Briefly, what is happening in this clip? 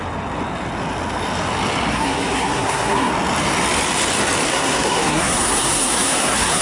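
Radio-controlled drift car running on asphalt.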